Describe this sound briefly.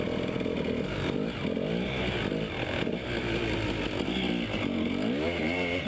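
KTM 300 EXC Sixdays two-stroke single-cylinder enduro engine being ridden hard.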